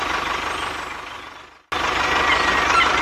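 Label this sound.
tractor engine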